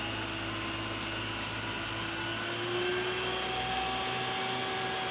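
Isuzu water tanker truck running its pump to feed the roof water cannon: a steady whirring drone under the hiss of the water jet, the drone's pitch rising slightly about two and a half seconds in.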